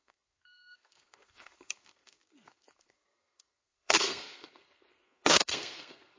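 A shot timer beeps once about half a second in. Faint rustling and knocks follow as the shooter drops from standing to prone, then two AR-15 rifle shots about a second and a half apart, each trailing off in echo.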